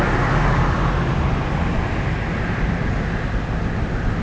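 Steady engine and tyre rumble of a moving vehicle driving on a paved road.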